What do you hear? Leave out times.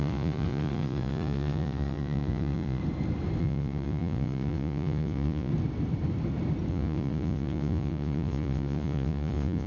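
Cabin noise inside a Boeing 747 rolling on the ground: a steady engine rumble with a faint high whine.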